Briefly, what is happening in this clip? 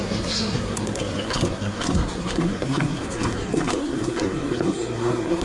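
A small boat motor hums steadily.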